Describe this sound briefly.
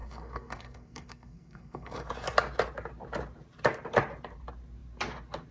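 Handling of polymer banknotes and the plastic pockets of a ring binder: irregular crinkles, rustles and light taps as the notes are slid into a pocket and the pages are turned.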